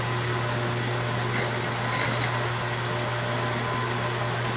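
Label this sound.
milling machine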